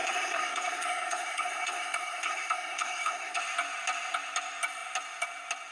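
Steady, rapid clock-like ticking, about four ticks a second, over a held ringing chord, the whole slowly fading out.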